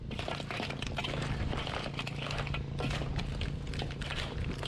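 Cooked crab shells clattering and knocking against a large metal wok, with a wooden spatula scraping through them as the crabs are stirred and tossed: a run of irregular clicks and knocks with crackling under them.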